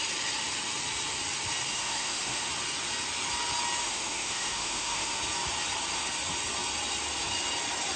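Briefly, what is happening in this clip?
Large sawmill band saw running and sawing through a teak log fed on its carriage.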